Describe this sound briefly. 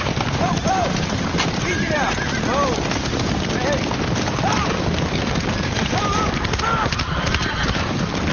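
A herd of horses stampeding: the constant rumble of galloping hooves.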